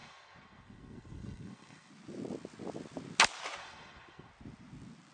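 A single gunshot about three and a half seconds in, sharp and loud, with a short fading tail.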